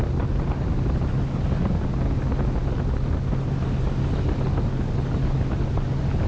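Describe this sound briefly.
A boat's outboard motor running across the lake: a steady engine tone under the rush of wind and water.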